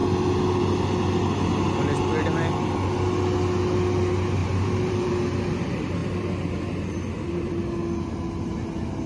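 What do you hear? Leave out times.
Volvo FM 400 heavy-haul truck's diesel engine running under load at crawling speed, a steady drone with a constant hum, hauling a transformer on a multi-axle trailer.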